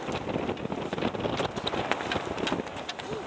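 Wind buffeting the camera microphone: a steady rush with many short crackles, over choppy water.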